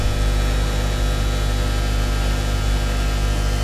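A steady low electrical hum, with faint hiss, holding at an even level with no other events.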